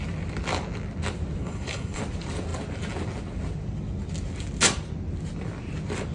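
Rustling of a chemical protective suit and rubber gloves as the wearer works the gloves on and moves his arms. There are a few soft clicks, and one sharp snap about four and a half seconds in, over a low steady hum.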